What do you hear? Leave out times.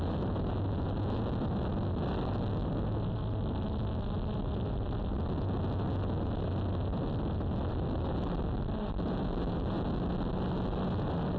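Drone motors and propellers heard from the camera on board: a loud, steady buzzing hum that shifts a little in pitch as the drone flies, with some wind noise.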